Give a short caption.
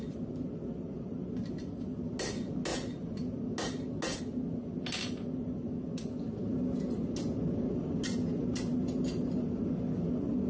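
Ball-peen hammer striking a railroad spike held in tongs on an anvil.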